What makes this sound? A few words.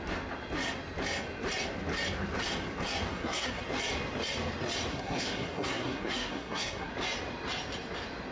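freight train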